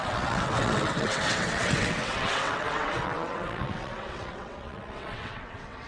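Turbine jet engine of a giant-scale RC Yak-130 model jet making a fly-by. The rushing jet noise swells to a peak with a sweeping pass about a second or two in, then fades away as the model flies off.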